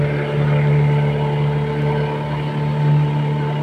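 Engine of an open wooden tourist boat running steadily, heard from on board as a constant low hum.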